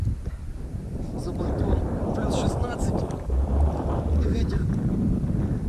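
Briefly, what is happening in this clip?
Wind buffeting the microphone of a pole-mounted action camera on a rope jumper swinging on the rope, a rushing noise with deep rumble that swells and eases in long waves as the swing speeds up and slows.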